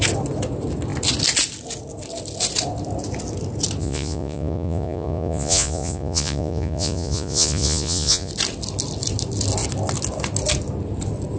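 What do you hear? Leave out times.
Scattered sharp clicks and scrapes of cats' paws and claws on a tiled floor as they bat at a beetle, over a steady low hum.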